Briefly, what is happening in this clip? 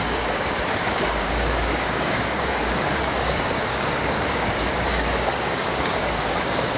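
River water rushing steadily over a shallow ford.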